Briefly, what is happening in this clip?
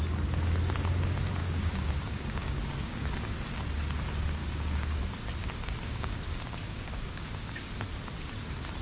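Steady rain falling on wet paving and trees, with a few sharp close drips.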